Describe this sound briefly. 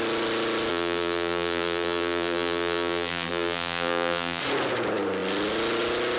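Ford 2.0 litre OHC Pinto inline-four on a test stand with open exhaust, firing up for the first time after a rebuild.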